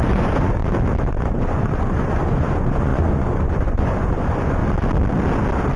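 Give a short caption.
Heavy wind buffeting the microphone of a bicycle-mounted camera while riding, a steady loud rumbling noise.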